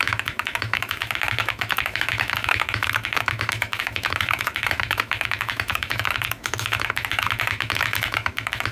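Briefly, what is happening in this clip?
Fast continuous typing on a JRIS65 custom mechanical keyboard with TECSEE Neapolitan linear switches, PBTFans RIM PBT keycaps and a brass plate, fully dampened with the kit's foams and tape.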